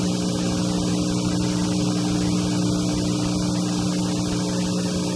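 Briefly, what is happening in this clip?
Steady electrical mains hum with an even hiss and nothing else. The 8 mm film is silent, so this is only the hum and noise of the tape-to-DVD transfer, with no recorded sound.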